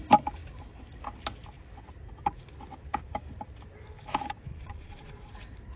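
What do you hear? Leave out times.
Scattered light plastic clicks and taps from a gloved hand handling the wiring connector on a BMW E90's ABS/DSC unit.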